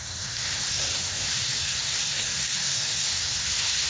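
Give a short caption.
A burger patty sizzling on a steel grill grate over campfire coals.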